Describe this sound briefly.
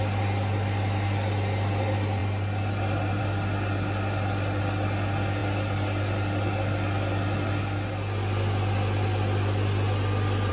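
Electric motor and spinning tooth cutter of a wheel-cutting setup running with a steady hum while teeth are cut in a brass chronometer wheel.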